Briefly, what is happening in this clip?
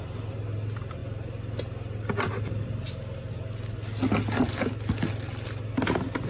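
Plastic toiletry bottles and jars being set down and knocking against each other in a drawer: scattered knocks and short clatters with gaps between them, over a steady low hum.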